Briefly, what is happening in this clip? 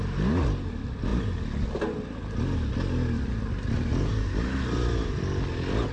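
BMW R1200GS Adventure's boxer-twin engine revving up and down again and again while riding off-road, over a steady noisy rumble. Knocks and rattles come through here and there.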